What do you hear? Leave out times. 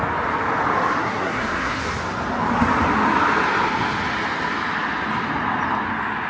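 A car driving past on the street.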